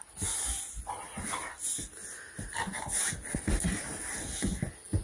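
Boxer puppies play-wrestling with an adult boxer: irregular dog breaths, snuffles and soft scuffles, with a few louder ones about three and a half to four seconds in.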